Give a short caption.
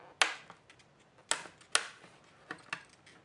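Plastic snap clips of a Samsung Galaxy Tab 3's back cover clicking loose as a thin pry tool works along the seam.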